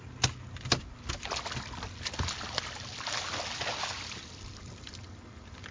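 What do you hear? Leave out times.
A hooked bass splashing at the surface and thrashing in a landing net as it is scooped from the water.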